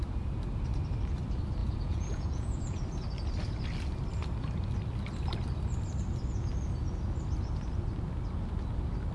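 Steady low outdoor rumble, with a small bird twittering in short high phrases midway.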